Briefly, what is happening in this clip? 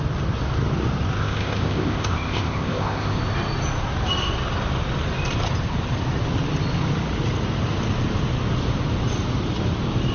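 Steady road traffic noise from a jam of cars and motorcycles, heard from a bicycle riding slowly past them, with a dense low rumble throughout.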